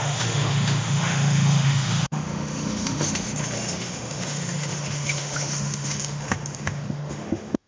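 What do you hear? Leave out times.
Tap water pouring and splashing over bagungon snail shells and chopped vegetables in a metal colander as they are rinsed, with a steady low hum underneath.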